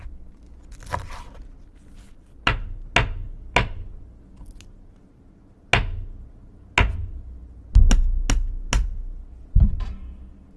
Sound effects > Objects / House appliances
cutting lettuce
Me cutting some romaine heart